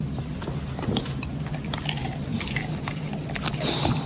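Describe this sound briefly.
American Bully dogs chewing pieces of fried pork cutlet: irregular wet smacks, clicks and crunches of their jaws.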